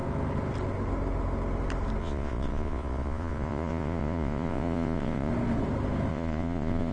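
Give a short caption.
Mercedes-Benz Citaro Facelift city bus idling at the stop, heard from behind at its rear engine end: a steady low engine rumble with a thin steady whine, and a few slow rises and falls in pitch.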